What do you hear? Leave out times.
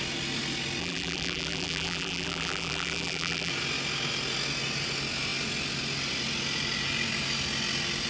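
Model SKL track-maintenance vehicle pulling a flat wagon along the layout track.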